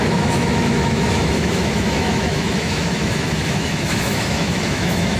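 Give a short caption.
A long Indian Railways freight train of covered boxcars passing close by, headed by two electric locomotives: a steady, loud rumble of wheels and wagons on the rails.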